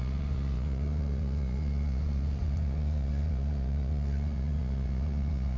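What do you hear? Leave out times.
Truck diesel engine running steadily at low revs, heard from inside the cab as the lorry creeps along at walking pace.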